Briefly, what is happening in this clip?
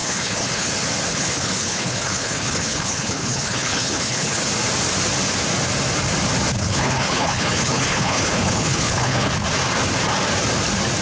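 Super cyclone wind and very heavy rain, a dense, unbroken rushing noise as the gusts lash the trees and rain pours down.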